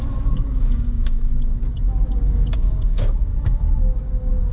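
Car interior rumble while driving slowly over a rough, uneven surface: steady low engine and road noise with a few sharp knocks from bumps.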